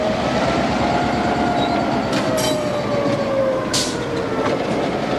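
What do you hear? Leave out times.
EMD GP9 diesel-electric locomotive's two-stroke V16 engine running steadily as the unit rolls slowly past.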